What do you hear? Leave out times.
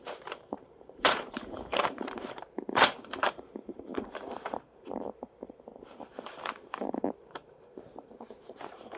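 Newspaper pages crinkling and rustling in irregular bursts as a cat paws and pushes at them.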